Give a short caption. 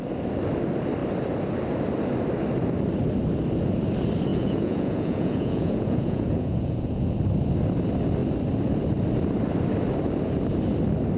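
Wind noise from the airflow of paraglider flight buffeting the microphone of a pole-mounted action camera.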